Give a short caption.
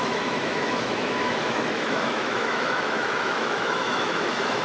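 Freight train running through a station behind an electric locomotive.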